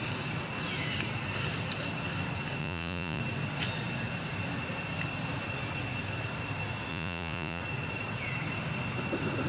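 Outdoor background: a steady high-pitched buzz over a low rumble, with a sharp short chirp about half a second in, a click near the middle and a couple of brief falling calls.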